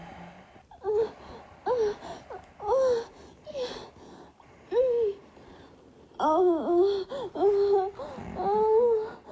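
A recording of a high voice moaning, played loudly through a small speaker: short cries that rise and fall in pitch, about one a second at first, then coming close together in the second half.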